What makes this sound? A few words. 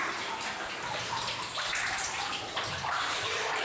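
wading water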